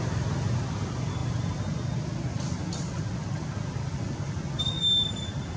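Steady low outdoor rumble with no clear source, with a brief high-pitched squeak about four and a half seconds in.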